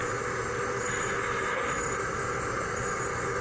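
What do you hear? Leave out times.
Tractor running steadily with its forage harvester as it moves through standing maize: an even mechanical drone.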